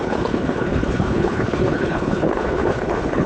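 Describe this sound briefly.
Boat motor running steadily in gear at low throttle, with wind buffeting the microphone.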